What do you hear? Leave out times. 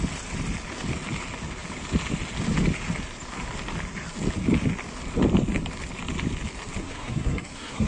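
Forever FM075 mountain bike rolling over a rocky trail, with uneven rattling and knocking from the bumps and wind noise on the microphone.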